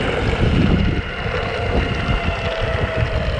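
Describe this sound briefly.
Onsra Black Carve belt-drive electric skateboard riding along: motor whine at several pitches that drift up and down with speed, over wheel rumble on the pavement and wind on the microphone.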